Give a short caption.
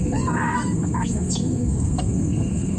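Scattered short wild animal calls, chirps and three quick rising whistles, over a steady high whine and a constant low rumble.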